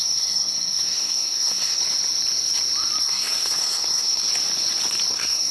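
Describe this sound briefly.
Steady high-pitched drone of an insect chorus in dense bamboo forest.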